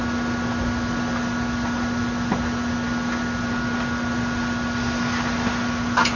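Steady electrical hum of an E353 series electric train standing at a station platform, a constant low drone with faint higher steady tones. A few sharp clicks come shortly before the end.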